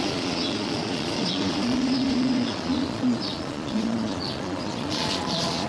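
Small birds chirping in short high notes, with a dove cooing in low held notes about one to three and a half seconds in.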